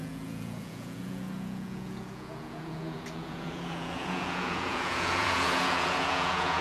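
Gumpert Apollo Sport's Audi-sourced twin-turbo V8 idling with a steady, even note. A rushing noise swells up over it in the second half and is at its loudest near the end.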